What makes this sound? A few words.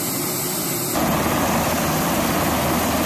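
helicopter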